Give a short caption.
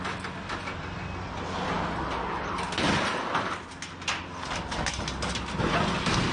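Scrap metal being handled and loaded: irregular clanks, bangs and scraping in repeated bursts.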